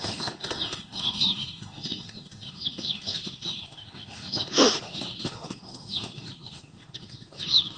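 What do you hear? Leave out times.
Small birds chirping and twittering continuously over a low wind rumble.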